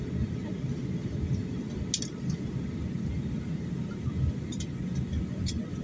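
Steady low rumble of a jet airliner's cabin in flight, engine and airflow noise heard from a window seat, with a faint steady hum and a few faint clicks.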